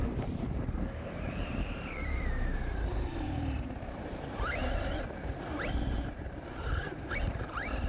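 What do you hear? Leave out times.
Traxxas RC truck's electric motor and drivetrain whining up and down in pitch as it speeds up and slows, heard from a camera mounted on the truck. Tyres run over concrete, with frequent sharp knocks and clatters from bumps along the way.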